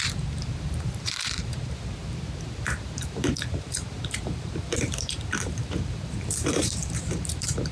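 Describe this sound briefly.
Close-up chewing of Nerds candy: irregular short crunches of the hard little candies.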